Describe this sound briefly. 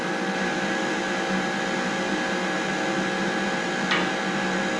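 Powered tube bender running with a steady motor hum and whine as it bends a steel tube to 93 degrees.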